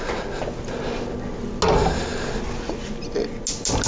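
A metal pot of water set down on a gas stove's grate with one sharp knock about two seconds in, then a few quick sharp ticks near the end as the gas burner is lit.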